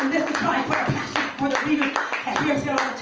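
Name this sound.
clapping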